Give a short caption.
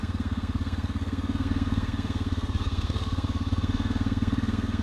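ATV engine running steadily at low speed over loose rock.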